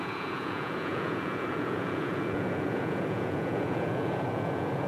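Turbojet engines of a McDonnell F2H Banshee jet fighter running on the ground: a steady, loud rush of jet noise with a high, thin whine on top. One whine climbs slightly in pitch near the end.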